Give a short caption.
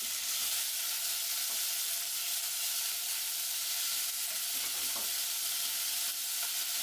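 Thinly sliced pork sizzling in hot oil in a nonstick pot, stirred and turned with long wooden cooking chopsticks, which knock lightly against the pot a few times. The sizzle is steady throughout.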